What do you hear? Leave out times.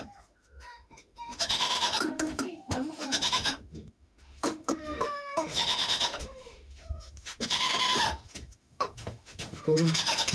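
Barbari goats bleating repeatedly.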